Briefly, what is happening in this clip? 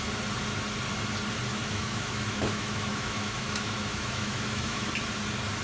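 Potatoes deep-frying in a pot of oil, a steady sizzle over a low hum.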